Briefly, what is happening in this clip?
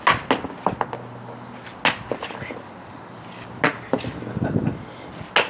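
A hockey stick striking pucks on an asphalt driveway.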